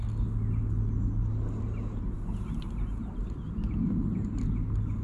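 A person quietly chewing a small, coarse wild radish leaf: faint irregular crunching and clicks.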